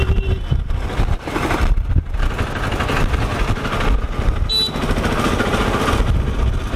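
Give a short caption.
Motorcycle riding through town traffic: its engine running under heavy wind buffeting on the microphone.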